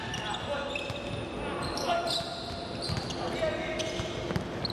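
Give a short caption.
Live basketball play in a gym: a basketball bouncing on a hardwood court, with players' voices calling out, all echoing in a large hall.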